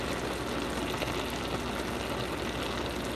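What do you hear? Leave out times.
Pinakbet vegetables sizzling faintly and steadily in a stainless steel pan.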